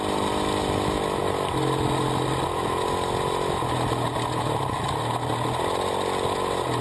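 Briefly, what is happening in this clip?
Honda CRF450R's single-cylinder four-stroke engine under way on a dirt trail, its pitch stepping up and down as the rider works the throttle and gears.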